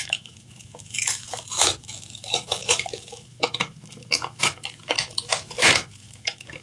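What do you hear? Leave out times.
Irregular light clicks and clinks of small hard objects being handled.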